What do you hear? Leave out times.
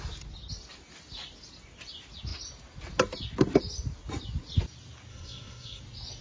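Metal tongs clinking and knocking against a stainless steel mixing bowl while chicken tenders are tossed in cornstarch: a dozen or so sharp separate clinks at uneven intervals. Birds chirp in the background.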